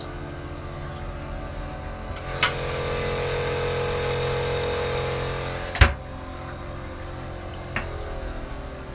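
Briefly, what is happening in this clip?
Faucet on a boat's electric pressure-water system opened over a stainless steel sink, with the pressure pump's steady hum underneath.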